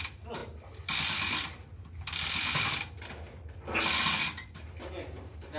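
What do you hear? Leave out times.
Manual chain hoists working a slung marine-engine crankshaft.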